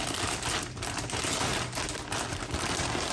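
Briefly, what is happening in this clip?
Clear plastic packaging bag crinkling and rustling irregularly as it is handled open and the leggings are pulled out.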